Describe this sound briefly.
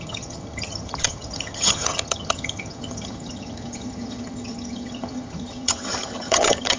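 Aquarium filter running, its water trickling and dripping back into the tank, with a low steady hum.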